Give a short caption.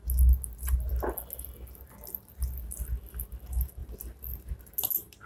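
Wire balloon whisk clicking and scraping against a ceramic bowl as wet custard-and-milk mixture is stirred into flour and powdered sugar.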